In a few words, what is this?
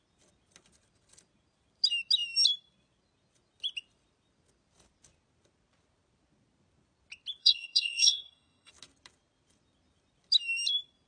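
goldfinch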